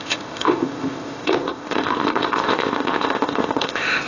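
Small clicks and taps as a plastic router housing and small hand tools are handled on a wooden table. The clicks are scattered at first and come thicker and faster in the second half.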